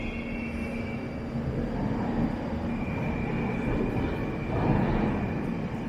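Moscow metro train running through the station: a dense rail noise that swells twice, with a steady high whine over it.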